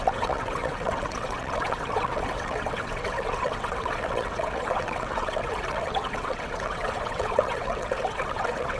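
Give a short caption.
Shallow river water flowing over stones, heard with the camera under water: a steady rushing, bubbling hiss.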